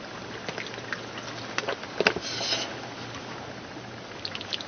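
Wooden spoon stirring chunky chicken and vegetable soup in a pan: faint scattered taps and stirring sounds, with one sharper knock a little over two seconds in.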